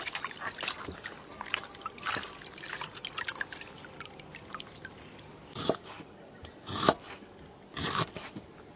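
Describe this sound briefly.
Water sloshing in a steel bowl as pickled mustard greens are washed by hand.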